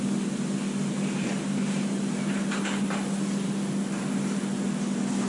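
Steady low machine hum over a constant hiss, with a few faint light clicks about three seconds in.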